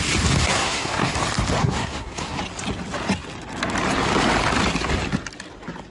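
Rustling and knocking of packaging being handled and opened, with irregular clicks and bumps in two longer swells, dying down near the end.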